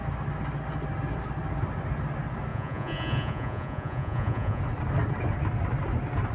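Steady low engine and road rumble heard inside the cabin of a moving vehicle, with a brief faint high-pitched tone about three seconds in.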